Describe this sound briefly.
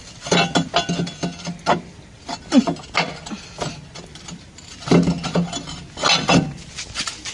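Steel tractor hitch parts clanking and knocking as the rear drawbar bracket and pin are handled and fitted by hand.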